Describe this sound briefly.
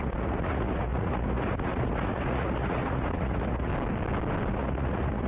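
Loud, steady wind rush on the microphone of a camera mounted on a moving motorcycle, mixed with the ride's vehicle noise, without letup.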